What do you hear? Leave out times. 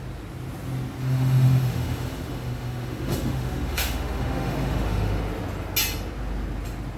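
Metal computer-chair parts clinking and knocking as they are unpacked, about five sharp clinks spread through, with plastic wrapping and cardboard handled over a steady low rumble.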